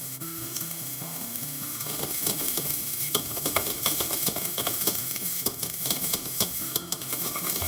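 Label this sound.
frying pan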